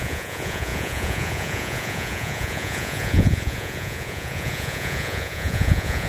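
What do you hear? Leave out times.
Small waves washing onto a sand beach with a steady wind hiss.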